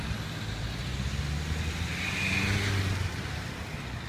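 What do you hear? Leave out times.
Road traffic: a heavy vehicle's engine running and passing as a steady low rumble.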